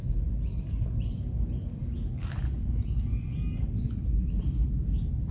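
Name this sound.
bird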